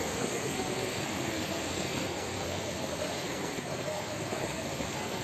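Steady rushing of water from a spring running in flood after heavy rain.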